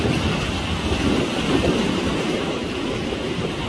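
Steady low rumble of wind buffeting the microphone mixed with sea surf, with no distinct events.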